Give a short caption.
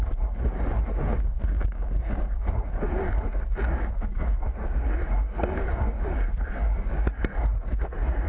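Underwater sound picked up by a camera in its housing: a steady low rumble with dense crackling and clicking of water moving against the housing as the diver swims.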